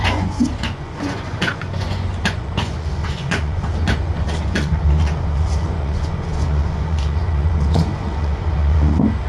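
Irregular light clicks and knocks of objects being handled as a person tidies a room, over a steady low hum, with a louder knock near the end.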